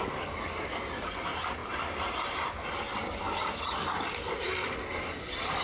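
1/5-scale brushless electric RC buggy (Red Cat Rampage XBE on a 6S battery) driving on a dirt track, its drivetrain giving a mechanical gear noise that swells several times as it accelerates.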